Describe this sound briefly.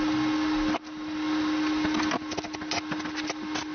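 Angle grinder cutting and grinding steel in two long runs of loud hiss. Between the runs is a quieter stretch with a steady hum and scattered clicks.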